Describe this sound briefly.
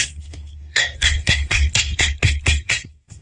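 Steel claw hammer driving a nail into a softwood board: one blow.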